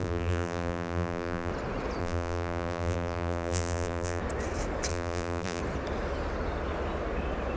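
Steady outdoor background hiss with a low rumble, and a few short sharp clicks about three and a half to four and a half seconds in as the fishing float and line are handled.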